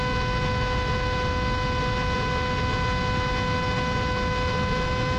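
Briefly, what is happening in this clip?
Electric motor and propeller of a Mini Drak flying wing, heard from the camera on board: a steady whine over low wind rush.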